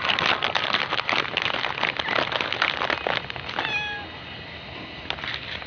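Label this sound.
cat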